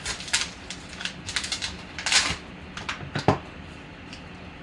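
Foil trading-card pack wrapper crinkling and crackling in a run of short crackles as it is torn open and handled, with one sharper knock about three and a half seconds in.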